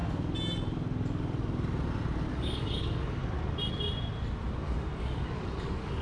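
City street traffic: engines of scooters and cars running in a steady low rumble, with several short, high vehicle horn toots, some in quick pairs.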